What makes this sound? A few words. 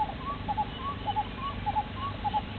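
bird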